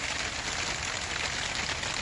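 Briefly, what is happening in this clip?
Steady rain falling, with many close drops ticking and pattering.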